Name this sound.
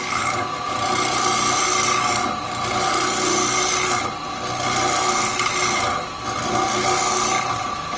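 wood lathe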